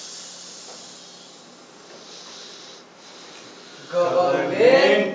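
Actors on stage hissing a long "shhh", which starts suddenly and fades away over about two seconds. About three and a half seconds in, a man's voice starts up, louder than the hiss.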